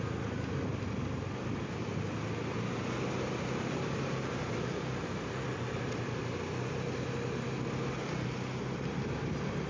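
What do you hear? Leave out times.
Motorcycle engine running steadily while riding at low speed in traffic, heard from on the bike, with road and traffic noise around it.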